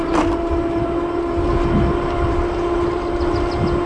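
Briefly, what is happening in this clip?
Electric Bike Company Model E e-bike's motor whining steadily under throttle, one held tone that creeps slightly up in pitch, with wind rumbling on the microphone.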